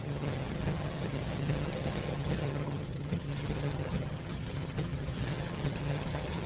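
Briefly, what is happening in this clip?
Heavy tropical rain pouring steadily, with scattered taps of nearby drops.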